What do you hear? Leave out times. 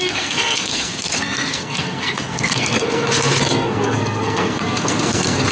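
Bundles of dry jute sticks rustling and clattering as they are tossed and stacked on the wooden flatbed of a motor van.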